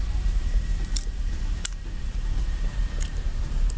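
Dry tamarind pods being cracked and peeled by hand: four short, crisp snaps of brittle shell over a steady low rumble.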